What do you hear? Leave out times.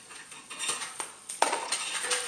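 Trailer wiring being handled and fed through a plastic connector back and a metal plug mount.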